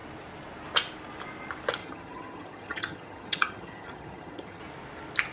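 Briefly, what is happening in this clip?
Raw honeycomb being chewed: faint, irregular wet clicks and smacks of the mouth.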